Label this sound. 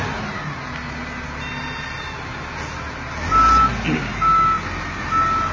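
heavy machinery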